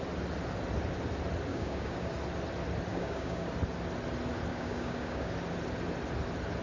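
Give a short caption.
Steady drone of the floating crane's conveyor machinery loading coal into the bulk carrier.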